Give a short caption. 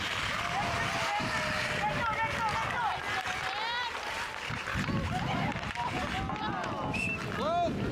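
Players and onlookers shouting and calling out over an outdoor pond hockey game, with skate blades scraping the ice and sharp clacks of sticks.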